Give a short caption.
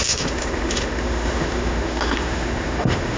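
Small metal bell of a cat toy jingling in quick, irregular bursts as kittens bat it about.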